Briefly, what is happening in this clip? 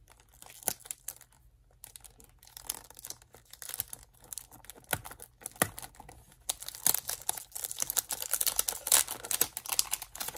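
Clear cellophane wrap being peeled and torn off a perfume box, crinkling and crackling in quick irregular bursts.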